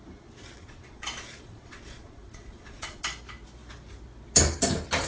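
Light knocks and clatters of hard furniture being handled by a toddler at a TV-stand cabinet drawer and a plastic step stool: a few scattered taps, then a louder quick run of knocks near the end.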